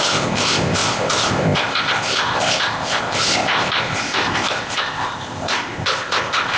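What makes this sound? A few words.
spatula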